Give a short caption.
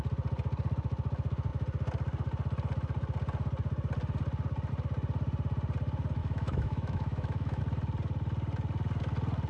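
Honda motorcycle engine running steadily under way on a dirt track.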